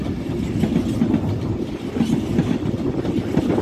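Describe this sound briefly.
TCDD DE 24000-class diesel-electric locomotive hauling a container freight train past.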